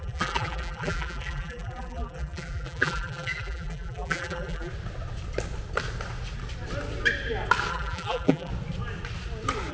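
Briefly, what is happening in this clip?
Pickleball paddles striking a hard plastic ball during doubles rallies, sharp pops at irregular intervals, echoing in a large indoor hall.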